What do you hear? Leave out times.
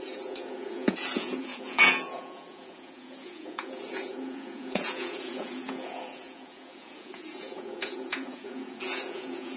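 Granulated sugar being scooped from a plastic tub and poured into a glass and a stainless steel pot. Short hissing pours of sugar mix with several sharp clinks and knocks of glass against the metal pot.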